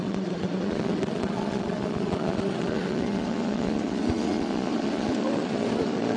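Super stock diesel pulling tractor's turbocharged engine running at high revs, its pitch holding for about a second and then climbing slowly and steadily.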